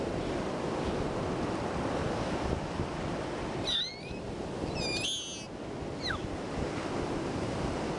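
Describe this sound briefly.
Ocean surf washing up a sandy beach, a steady rushing wash of breaking waves. Several short high-pitched squeals come through it at intervals.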